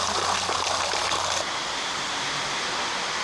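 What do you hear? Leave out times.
Meltwater waterfall spilling from a sandstone canyon rim: a steady rush of falling water.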